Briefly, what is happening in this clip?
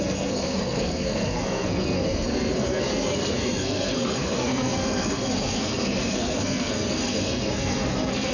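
Steady hum and hiss of running factory machinery on an automated PCB separating line, with occasional sharp clicks from the robotic handling mechanism.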